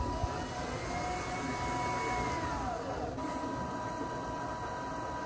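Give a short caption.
Small electric motor of a homemade RC truck whining.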